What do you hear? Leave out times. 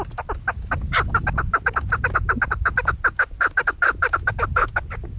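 Chukar partridges calling.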